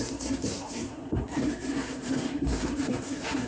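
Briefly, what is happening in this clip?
Hand rolling a rope of spiced date paste back and forth on a countertop: faint, repeated soft rubbing strokes.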